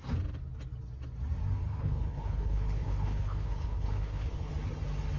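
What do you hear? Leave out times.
Small motorboat under way at speed, heard from inside its cabin.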